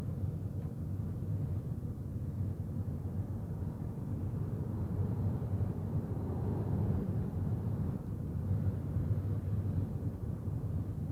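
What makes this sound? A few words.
room tone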